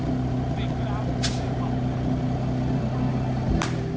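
Portable fire pump engine idling with a steady hum. Two sharp cracks cut across it, about one and a half seconds in and again near the end, the second just as the team leaves the start line.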